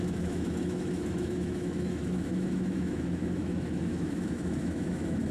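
Kubota DC-93 Xtra combine harvester's diesel engine running steadily under load as the machine cuts and threshes rice, an even drone with no change in pitch.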